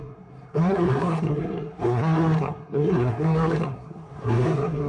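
A lion roaring in a series of five long, loud calls about a second apart, each rising and falling in pitch.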